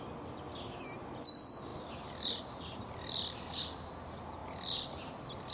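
European starling singing: a few short clear whistles and one longer held whistle, then four raspy, wavering warbled phrases about a second apart.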